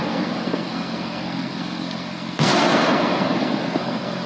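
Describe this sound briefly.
Aerial fireworks shells bursting.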